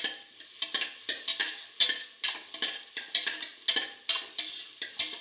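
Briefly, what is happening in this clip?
Sliced onions and shallots sizzling in hot oil in a stainless steel pan while being stirred.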